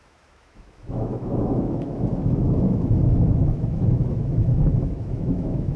Tangara, Rio Acima, Brazil - Rain and thunder during the night, in Brazil
During a summer night in the countryside of Brazil, in the state of Minas Gerais... somme light rain and big thunders.
Recorded by an ORTF setup Schoeps CCM4x2
On a Sound Devices 633
Recorded on 24th of December of 2018
GPS: -20,11125573432824 / -43,7287439666502
Sound Ref: BR-181224T01
Rio Acima - MG, Brazil, 24 December 2018